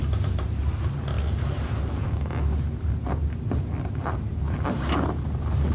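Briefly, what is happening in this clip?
Creaks of the padded chiropractic table and rustling clothing as a patient is positioned for a supine back adjustment.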